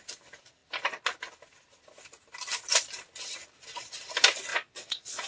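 Paper pages of a handmade journal being turned and handled by hand: several short scratchy rustles with brief pauses between them.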